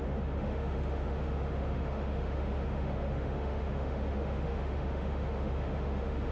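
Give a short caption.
Helicopter in flight heard from inside the cabin: loud, steady turbine engine and rotor noise with a deep hum and a constant high whine over it.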